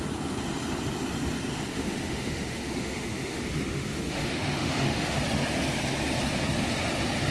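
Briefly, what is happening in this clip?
Water pouring from a concrete drain outfall into a shallow river: a steady rushing noise, strongest low down.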